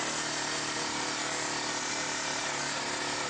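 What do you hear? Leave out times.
Single-cylinder four-stroke engine of a 2006 Suzuki Eiger 400 four-wheeler running at a steady speed as it rides across rough pasture.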